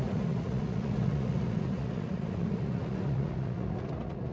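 Steady rush of airflow around an engineless glider's cockpit in aerobatic flight, growing a little quieter near the end.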